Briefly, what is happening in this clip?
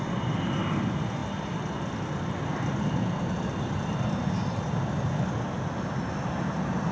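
Jet engines of an Airbus A340-300 at low thrust as the airliner taxis.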